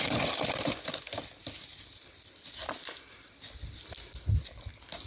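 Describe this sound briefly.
Cast net mesh being lifted and dragged over dry leaves and gravel, a rustle and crackle of netting and debris.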